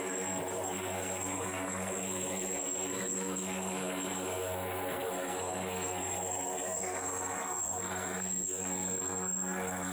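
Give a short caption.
Twin Turbomeca Astazou turboprop engines of IA-58 Pucará ground-attack aircraft taxiing close by.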